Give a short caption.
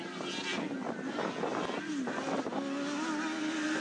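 Dirt-track race car engines revving, their pitch rising and falling as the cars accelerate and lift off around the circuit, with several engines overlapping.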